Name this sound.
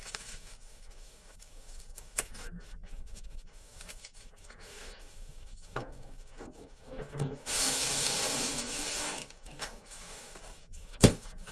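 cordless drill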